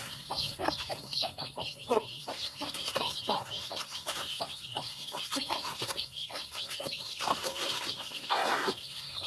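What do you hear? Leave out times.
A brood of young chicks peeping continuously in a dense, high chorus.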